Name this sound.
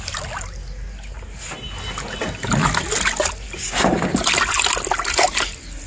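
fish splashing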